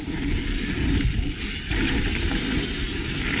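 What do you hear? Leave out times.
Mountain bike rolling down a gravel trail and gathering speed: tyres crunching over gravel and wind rushing over the action camera's microphone, growing steadily louder.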